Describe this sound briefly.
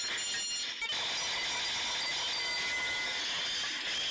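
Soundtrack of a military robot video playing from a phone, heavily overloaded into a harsh, continuous distorted noise with no clear speech.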